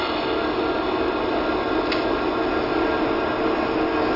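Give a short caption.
Union Pacific diesel freight locomotive running steadily as the train approaches, its engine drone layered with rolling train noise.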